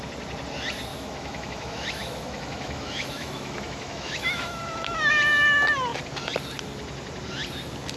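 A brown tabby-and-white cat gives one drawn-out meow about four and a half seconds in, held at a steady pitch and dropping at the end.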